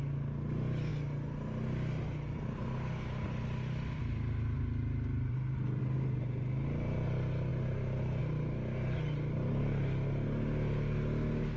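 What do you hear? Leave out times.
ATV engine running steadily under way on a trail ride, its pitch dipping briefly a few times as the throttle varies.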